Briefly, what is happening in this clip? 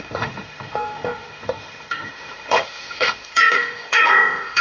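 A metal spoon clanking and scraping against a kazan while stirring diced carrots and onions, each knock leaving a short metallic ring. Under the knocks the vegetables sizzle faintly as they fry in oil.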